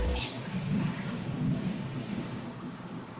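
Eggs being cracked and separated by hand over a glass bowl. A couple of sharp taps of shell come near the start, then faint small sounds of shell and egg handling.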